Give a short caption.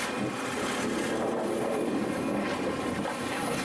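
Steady running of the fishing boat's engine, with wind on the microphone.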